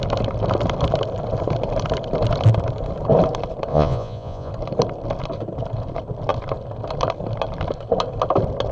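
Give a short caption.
Bicycle riding over a dirt and gravel trail: tyres crunching and the bike and camera mount rattling, with many sharp clicks and knocks over bumps.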